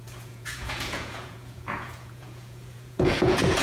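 Kitchen handling: quiet rustling and a light tap, then a quick run of several sharp knocks and clatter near the end as a freshly candy-coated apple on its stick is set down on a silicone baking mat.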